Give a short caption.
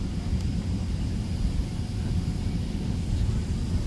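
Cabin noise inside a Boeing 767-300 airliner taxiing onto the runway.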